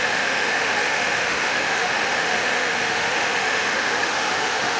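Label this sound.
hair dryer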